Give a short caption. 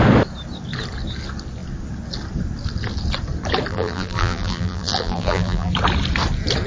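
Canoe paddle strokes in river water.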